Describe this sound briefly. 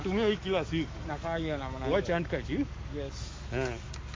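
Men's voices talking at close range, over a steady low rumble.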